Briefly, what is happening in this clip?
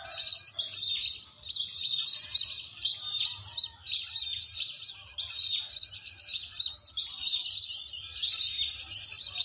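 Dense, noisy chatter of many small birds, high-pitched chirps and trills overlapping without pause, played as a bird-lure recording to draw small birds to lime sticks.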